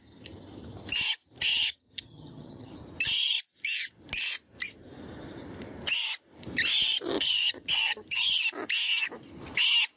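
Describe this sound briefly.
Rat and rodent distress squeaks from FoxPro's 'Vermin Pest Control' predator call.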